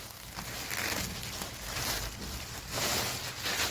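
A clear plastic poly bag crinkles and rustles in several irregular bursts as folded jeans are pulled out of it.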